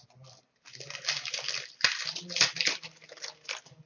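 Foil trading-card pack wrapper crinkling and tearing as it is ripped open by hand: a dense crackling rustle from about half a second in, lasting about three seconds.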